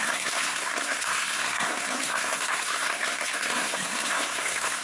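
Steady trickling and splashing of water, with many small sharp splashes.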